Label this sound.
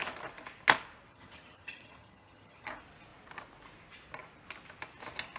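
handling noise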